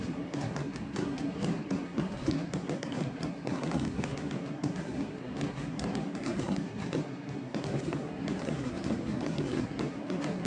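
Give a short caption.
Aerial fireworks bursting overhead in a continuous, dense string of overlapping bangs and crackles.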